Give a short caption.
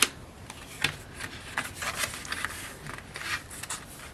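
Paper rustling and short plastic scrapes as a sticker sheet is pulled out of a plastic CD jewel case and the album booklet is handled and opened; a handful of brief scrapes spread out.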